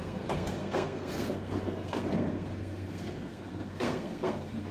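Plastic security-screening trays knocking and clattering as they are handled and carried on a tray conveyor, about six sharp knocks with the loudest about four seconds in, over a steady low hum.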